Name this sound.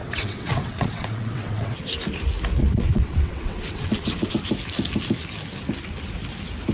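food preparation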